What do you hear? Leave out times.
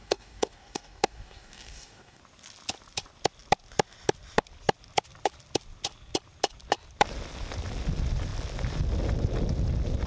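Green chilies pounded with a pestle in a wooden mortar.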